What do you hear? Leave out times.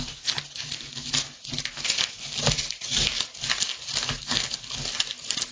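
Bare hands crushing and crumbling pieces of gym chalk, dyed and plain, in a dense run of powdery crunches and crackles.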